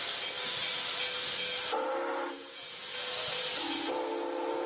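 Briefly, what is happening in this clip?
Nickel Plate Road 765, a 1944 Lima 2-8-4 Berkshire steam locomotive, venting steam with a loud, steady hiss.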